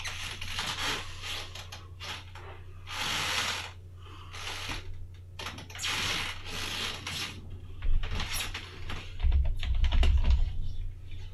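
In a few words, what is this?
computer keyboard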